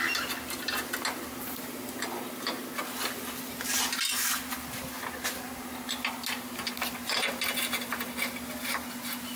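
Scattered light metallic clicks and taps of a 10 mm combination wrench on the hood latch bolts as the latch is secured to its mount, over a steady low hum.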